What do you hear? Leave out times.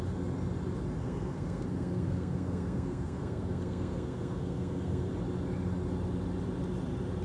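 Inside the cabin of a high-wing turboprop airliner in flight: a steady, loud propeller and engine drone over rushing air noise.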